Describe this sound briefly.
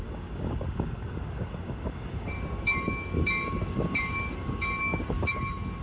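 Bilevel Amtrak passenger train rolling slowly along the platform track with a low steady rumble.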